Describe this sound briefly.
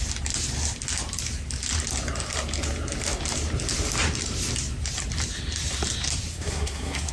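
Soft irregular clicking and skin-friction sounds as a forearm presses and works slowly into a bare back during deep tissue massage, over a steady low room hum.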